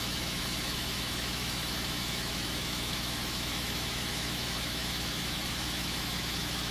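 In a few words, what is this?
aircraft engine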